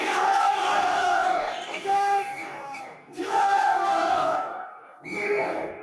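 Crowd shouting slogans together, many voices overlapping, in loud repeated surges with short dips between them.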